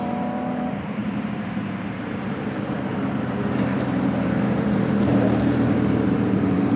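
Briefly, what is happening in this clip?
Matech Ford GT GT1 race car's 5.3-litre V8 driving past at speed. Its pitch rises and drops through gear changes as it nears and passes.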